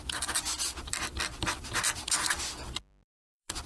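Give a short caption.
Fountain pen nib writing cursive on paper.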